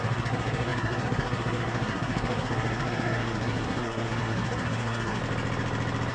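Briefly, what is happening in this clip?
Briggs & Stratton 17.5 hp single-cylinder OHV engine on a riding mower starting almost at once and running steadily, its first run after a head gasket replacement.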